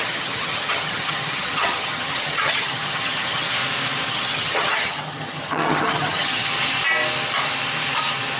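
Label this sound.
griddle sizzle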